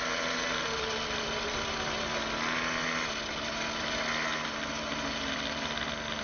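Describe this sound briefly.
A quad bike's small engine running continuously, heard close up, its pitch dipping briefly and picking up again a few times as the throttle eases and opens.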